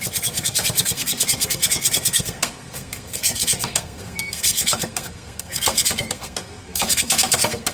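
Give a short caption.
Metal spatula scraping and tapping in quick strokes on the frosted steel cold plate of a fried ice cream stand, in several runs with short pauses between them.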